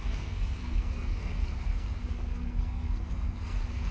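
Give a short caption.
Wind buffeting the microphone and sea water washing against concrete breakwater blocks, under a steady low drone from a large container ship's engines as it passes.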